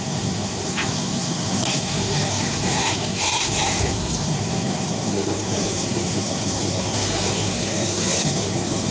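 Knife slicing through salted salmon on a wooden cutting board: a few short scraping strokes, the clearest about three seconds in and again near the end, over a steady low hum.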